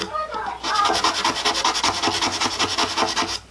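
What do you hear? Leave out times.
Abrasive block and metal file scraping back and forth over the metal frets of an acoustic guitar during fret leveling and dressing.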